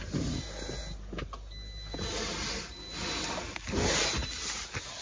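Rustling and rubbing handling noises as faux-leather car seat covers are fitted and the phone is moved about, with two longer swishes about two and three and a half seconds in and scattered small knocks.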